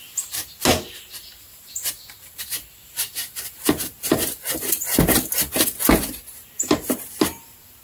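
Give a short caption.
Irregular metal knocks, clicks and scrapes as a slip-on muffler is twisted and worked off the exhaust head pipe of a Yamaha Raptor 700R quad.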